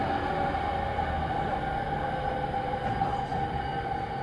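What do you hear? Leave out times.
Running sound of a JR E231 series 800 subseries electric train, the so-called 'ghost inverter': a steady high tone over track noise.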